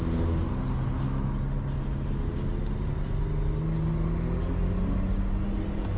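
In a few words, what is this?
car engine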